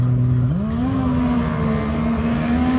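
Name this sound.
UTV engine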